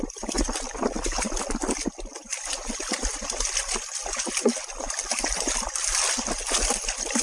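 Paddle-fitted bicycle wheels of a pedal-powered amphibious recumbent churning through lake water, with a continuous patter of splashing and water pouring off the blades.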